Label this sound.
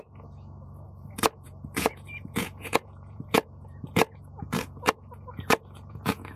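knife chopping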